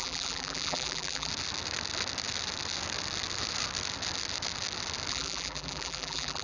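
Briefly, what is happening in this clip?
Motorcycle riding on a gravel track: the engine runs steadily under tyre and wind noise.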